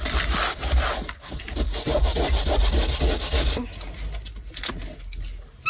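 Scrubbing a car's leather interior door panel with cleaner: quick, even back-and-forth rubbing strokes that stop about four seconds in.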